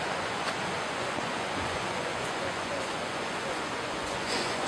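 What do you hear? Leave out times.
Fast mountain river rushing over rocks: a steady, even rush of water.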